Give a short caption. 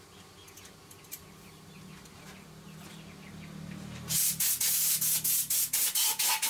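Small metal starter parts being rubbed and clinked while washed in a metal bowl, with a few sharp knocks.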